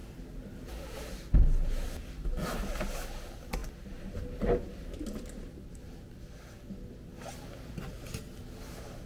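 Close rustling and handling noise from a padded jacket and things on a desk, with a heavy bump about one and a half seconds in and a smaller knock a few seconds later.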